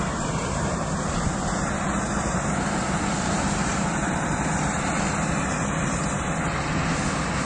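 New Holland combine harvester running as it cuts grain: a steady, even engine drone with no change in pace.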